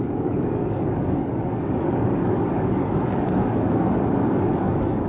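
Inside the cabin of a dual-motor Hyundai IONIQ 5 accelerating hard from a standstill: tyre and road noise builds steadily louder, with a faint high electric-motor whine rising in pitch.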